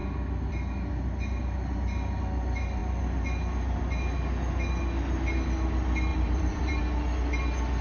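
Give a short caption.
Caltrain EMD F40PH diesel locomotive pulling into the platform and coming to a stand, its engine running with a steady low rumble.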